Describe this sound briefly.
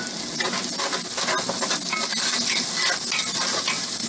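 Onions and garlic sizzling in a stockpot while a wooden spoon stirs them, with scattered light clicks and scrapes of the spoon against the pot.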